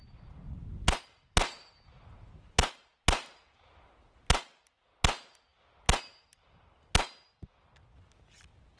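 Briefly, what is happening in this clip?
Fifteen 9mm pistol shots from a custom Agency Arms Glock 17 firing target-load ammunition.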